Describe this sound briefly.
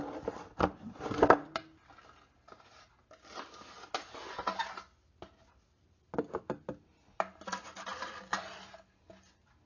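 Kitchen handling: clinks and knocks of a stainless pot and utensils, and ground coffee being spooned into a glass French press.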